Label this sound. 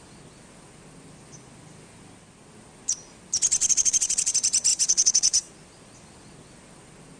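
sunbird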